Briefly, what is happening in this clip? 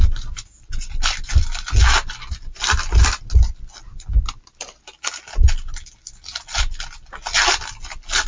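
Foil trading-card pack wrappers being torn open and crinkled by gloved hands. Cards are slid and handled.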